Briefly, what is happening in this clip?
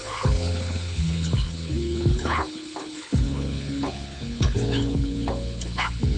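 A slotted steel spatula scraping and knocking irregularly against a kadhai as potato, cauliflower and tomato pieces are stirred, the vegetables sizzling in the hot oil.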